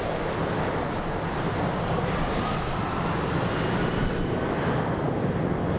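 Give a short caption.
Jet engine noise from an Airbus A350-900's Rolls-Royce Trent XWB turbofans as the airliner comes in to land.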